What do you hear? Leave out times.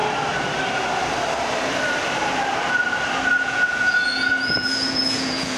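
TTC Bombardier T1 subway train running through a station: a steady rumble of wheels on rail with a held motor whine.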